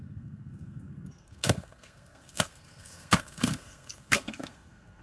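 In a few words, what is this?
knocks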